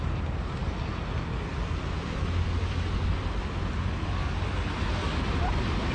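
Wind rumbling steadily on the microphone, over a steady wash of sea surf breaking on the beach below.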